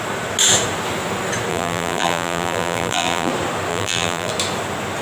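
Four sharp clicks and knocks of kitchen utensils being handled beside the stove, roughly a second apart, the first the loudest, over a faint steady hiss.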